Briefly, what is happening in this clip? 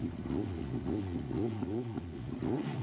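2008 Kawasaki ZX-10R inline-four revved in repeated throttle blips through its new Akrapovic mid pipe.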